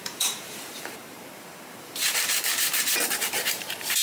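A hand nail file rubbed back and forth across fingernails in quick, even strokes, about seven a second, starting about halfway in.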